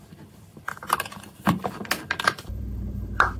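Small objects handled on a kitchen counter: a quick string of light clicks and knocks, then one sharp knock or pop about three seconds in, the loudest sound. A low steady hum sets in just before it.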